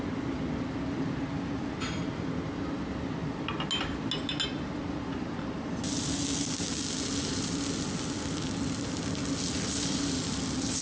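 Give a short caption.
Wagyu steak sizzling on a hot steel teppanyaki griddle.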